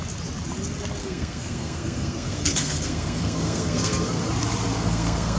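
A bird cooing low over a steady outdoor background, with a sharp click about two and a half seconds in.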